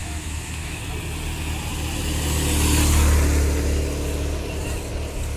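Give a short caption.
Escort motorcycles, BMW touring bikes with boxer-twin engines, riding past at low speed.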